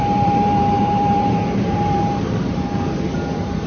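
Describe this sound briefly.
Jet airliner's turbine running on the apron: a loud, steady rumble with a high whine held on one pitch.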